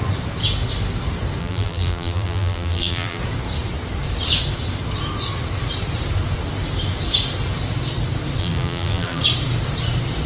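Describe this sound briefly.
Small birds chirping in short, irregular calls over a steady low rumble.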